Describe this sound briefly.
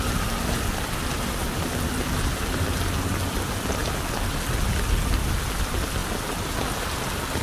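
Steady heavy rain pattering on an umbrella overhead and on wet pavement.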